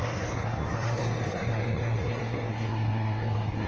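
Road traffic: a motor vehicle's engine running with a steady low hum, over an even wash of road noise.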